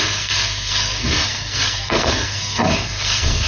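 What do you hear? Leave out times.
Wooden spatula scraping and knocking against a non-stick frying pan as a thick chili-peanut paste is stirred, with the paste frying and sizzling steadily underneath. The scrapes come irregularly.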